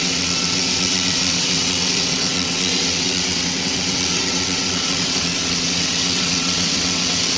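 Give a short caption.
Crane's diesel engine running steadily under load with a hum and a hiss on top.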